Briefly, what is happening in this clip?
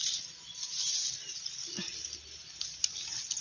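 Rustling of tall grass and undergrowth brushing against the phone as it moves through, coming in a few surges, with a few light knocks and clicks from handling.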